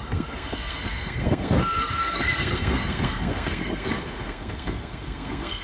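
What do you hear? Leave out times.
New York City Subway R32 train passing close by, wheels rumbling on the rails, with high-pitched wheel squeals that come and go.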